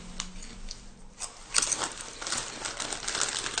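Rustling, crinkling handling noise: a scatter of short crackles, loudest about two seconds in.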